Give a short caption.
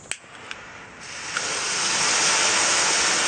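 Homemade iron oxide and aluminum powder thermite burning in a tin can: a sharp click.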